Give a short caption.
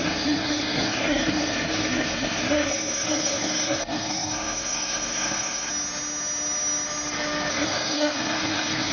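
Four-spindle CNC wood router running with a steady whine over loud, even machine noise, through two brief dips in level.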